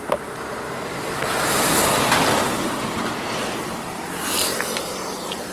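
Road and wind noise while riding a bicycle, swelling to a peak about one and a half seconds in and easing off as a motor vehicle passes, with a sharp click just under half a second in.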